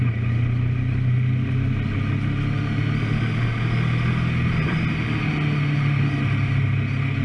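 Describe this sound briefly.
Kawasaki Ninja 650R's parallel-twin engine running at low, fairly steady revs as the bike cruises slowly, its note rising and falling slightly with the throttle.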